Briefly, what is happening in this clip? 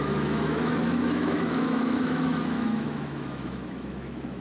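Cat 966 wheel loader's diesel engine working, its pitch rising and falling repeatedly as the machine reverses, drives and lifts its loaded bucket.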